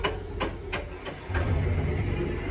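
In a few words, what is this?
lathe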